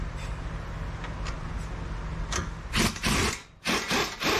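Pneumatic impact wrench hammering on a 21 mm nut in several short bursts, starting about two and a half seconds in with brief pauses between trigger pulls. The stud is starting to spin with the nut instead of the nut breaking loose.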